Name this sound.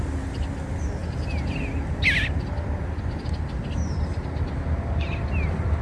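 bluebird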